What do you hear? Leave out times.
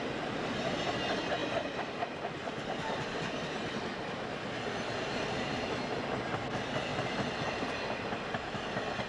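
Amtrak Superliner passenger cars rolling past, the wheels clickety-clacking over the rail joints, fading as the train moves away.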